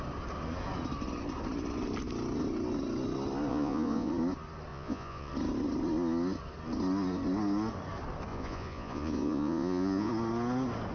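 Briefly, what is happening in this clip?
Yamaha YZ125X 125 cc two-stroke dirt bike engine under hard riding, revs climbing and falling again and again as the throttle is worked, with short drops each time it is shut off.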